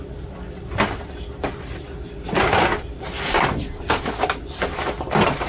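Wet, dyed fabric being pressed and scrunched into a disposable aluminium foil pan: a handful of short rustles and crinkles of the foil and cloth, the sharpest a little past halfway.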